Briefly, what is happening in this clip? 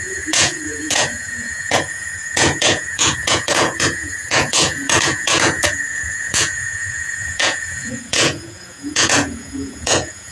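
Popcorn kernels popping in a frying pan.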